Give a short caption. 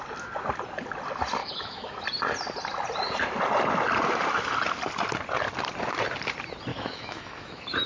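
A dog paddling through shallow lake water with a stick in its mouth.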